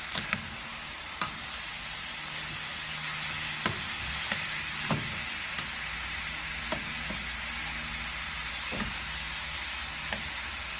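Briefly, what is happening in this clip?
Chicken pieces sizzling in hot oil in a pan, with a steady hiss, while a spatula stirs and turns them, knocking and scraping against the pan in short, irregular clicks.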